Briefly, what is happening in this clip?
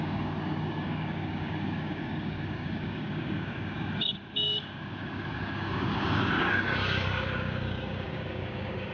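Road traffic.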